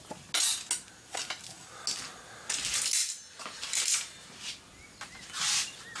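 Irregular light metallic clinks and knocks, about a dozen spread over several seconds, with a short scraping rustle near the end.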